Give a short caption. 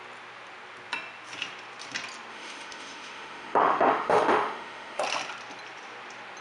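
Irregular clinks and knocks of a utensil against ceramic bowls as whipped cream is scraped from one bowl into another.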